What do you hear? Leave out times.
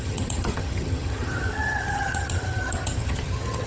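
Computer keyboard typing.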